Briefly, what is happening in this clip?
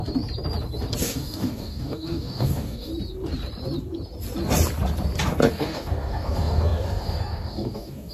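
Racing pigeons cooing from the loft, low repeated coos.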